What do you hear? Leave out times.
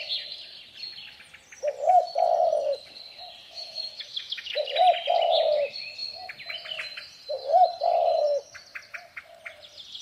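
Dense chirping of many small birds.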